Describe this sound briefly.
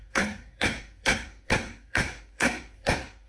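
Large wooden mallet driving an oak peg into an oak timber-frame joint.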